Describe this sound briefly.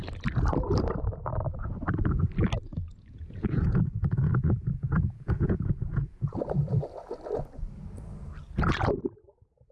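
Water sloshing and splashing around a camera held at the surface as a swimmer moves through shallow water, in choppy irregular surges.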